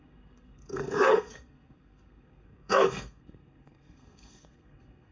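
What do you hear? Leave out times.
A bulldog barking: a quick double bark.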